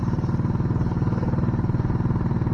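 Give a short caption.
Motorcycle engine of a tricycle running steadily while riding through traffic, heard from inside its sidecar.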